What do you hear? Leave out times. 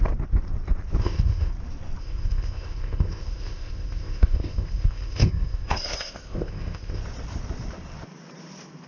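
Hand tools working metal on a car's gearbox and starter motor from underneath.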